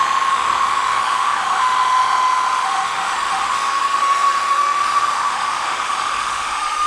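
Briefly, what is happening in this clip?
TT-scale model train running on the layout.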